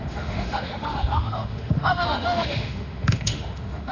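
Men shouting across a soccer pitch, with a few sharp knocks of a soccer ball being kicked; the loudest comes about three seconds in.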